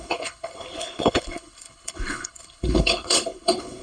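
Light clicks and clatter of hard objects handled on a workbench, then a cluster of louder knocks with a low thump about two and a half seconds in as a metal solder reel stand is set down.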